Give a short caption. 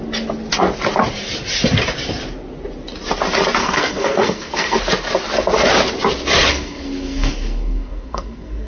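Foam and bubble-wrap packaging handled and pulled open to unbox a round mirror tray.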